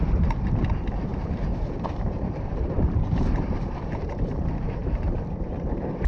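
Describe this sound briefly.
Motorcycle rolling along a gravel road with wind rumbling on the microphone.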